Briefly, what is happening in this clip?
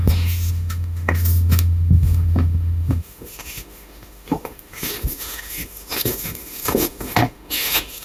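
Small scrapes, clicks and taps of plastic opening cards working at the glued seam of a phone being pried open.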